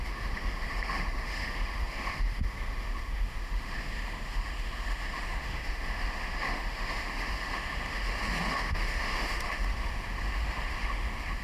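Sea water lapping and washing against the rocks of a breakwater, a steady quiet sloshing with a low rumble underneath and a few faint clicks.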